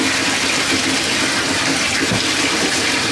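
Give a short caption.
Bathtub spout running steadily, water pouring into the tub.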